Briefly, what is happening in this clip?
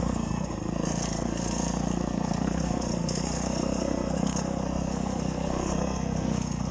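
Dirt bike engine running continuously under load, its revs rising and falling as the throttle opens and closes.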